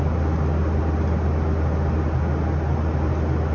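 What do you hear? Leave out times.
Cabin noise of a Boeing 737-400 in flight: the steady drone of its CFM56-3 turbofan engines and the airflow.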